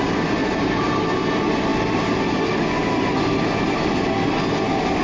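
Steady cabin noise of a jet airliner taxiing, heard from inside the cabin: the engines running and the wheels rumbling along the taxiway.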